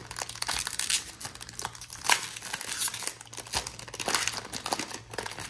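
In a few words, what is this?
card pack wrapper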